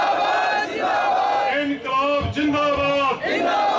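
A crowd of protesters shouting slogans together, short loud phrases repeated about once a second.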